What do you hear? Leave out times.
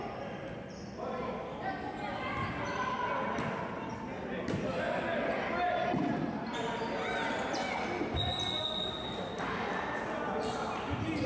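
Basketball bouncing on a hardwood gym floor during a youth game, under a steady din of kids' voices and shouts that echo in a large gymnasium. A brief high squeak comes late on.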